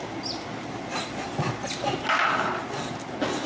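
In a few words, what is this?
cat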